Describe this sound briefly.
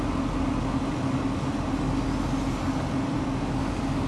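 Tram running along its track: a steady motor hum over the rumble of wheels on rails.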